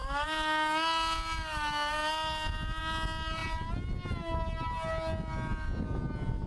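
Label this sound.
RC plane motor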